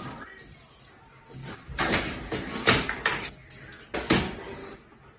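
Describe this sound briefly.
Crunchy bites and chewing of a whole pickle wrapped in cotton candy.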